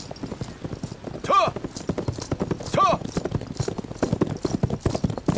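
Horse's hooves clattering in rapid hoofbeats on hard ground as it is ridden, with a short shout about one and a half seconds in and another about three seconds in.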